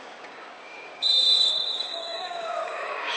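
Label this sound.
referee's whistle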